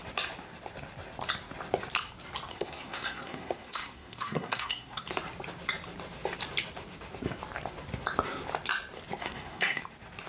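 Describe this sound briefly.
A tongue licking buckwheat honey off a small glass plate: wet, sticky licks and mouth smacks with many irregular clicks.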